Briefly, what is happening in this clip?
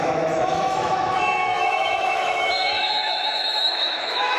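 Futsal game sound in a sports hall: the ball being kicked and bouncing on the wooden floor amid players' shouts, echoing in the hall.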